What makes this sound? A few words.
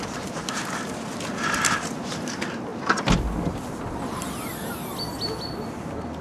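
car tailgate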